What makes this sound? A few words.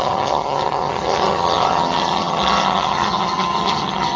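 aircraft engine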